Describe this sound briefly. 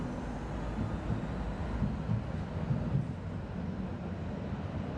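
Duewag GT10NC-DU tram pulling away from an underground platform and running off into the tunnel: a steady, loud rumble of motors and wheels on rail that stays strong as the tram recedes, in a hard-walled underground station.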